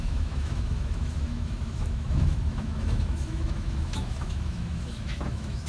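Double-decker bus running, heard from inside on the upper deck: a steady low engine and road rumble with some shifting whine. A few short sharp rattles or ticks come in the second half, the sharpest near the end.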